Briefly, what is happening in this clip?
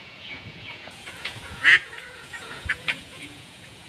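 Birds calling in a series of short, sharp calls, probably backyard poultry.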